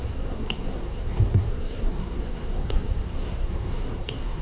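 A few faint, sharp computer-mouse clicks, spaced a second or so apart, over a low steady hum.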